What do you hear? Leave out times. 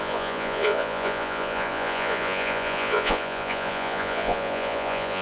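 Gas camping lantern being lit.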